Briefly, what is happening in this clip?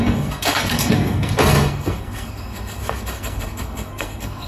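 A glass jar of desiccated coconut being handled, with rustling and knocks against a wooden benchtop.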